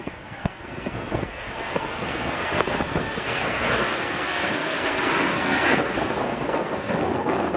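Jet engines of an Airbus A330-300 (Rolls-Royce Trent 700s) on final approach with gear down. The engine noise grows louder over the first few seconds as the airliner comes low overhead, then holds steady.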